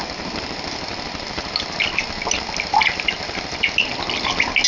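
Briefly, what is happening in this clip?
Milk being stirred in a stainless steel pot with a metal utensil: liquid sloshing with frequent irregular light clinks of metal against the pot.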